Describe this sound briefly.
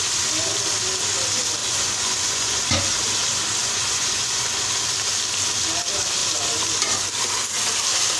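Chicken pieces frying in ginger-garlic paste in a metal pot, a steady sizzle, while a metal spoon stirs and scrapes through them. The spoon knocks sharply against the pot a few times.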